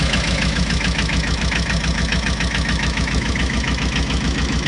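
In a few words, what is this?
truck engine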